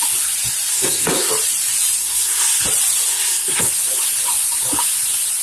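Chicken pieces with onions and green chillies sizzling in a nonstick pan while a wooden spatula stirs them, with scattered scrapes and knocks of the spatula against the pan.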